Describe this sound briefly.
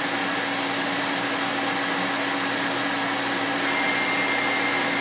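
A few sharp clicks.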